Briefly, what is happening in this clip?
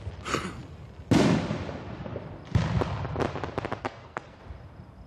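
Aerial fireworks shells bursting at close range.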